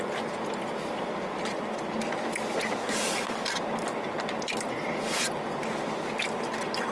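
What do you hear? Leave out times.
Chewing and a fork picking through a takeout food container: small clicks and scrapes with a few short rustles, over a steady low hiss.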